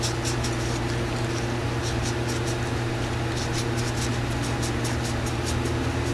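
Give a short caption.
A coin rubbed hard with a nearly dried-out piece of polish-soaked cotton wadding: a run of quick, irregular, scratchy rubbing strokes. A steady low hum runs underneath.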